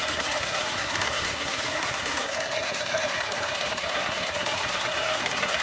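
Old tractor's engine chugging steadily in a fast, even knock while towing a loaded trailer at walking pace, with a steady tone held over it.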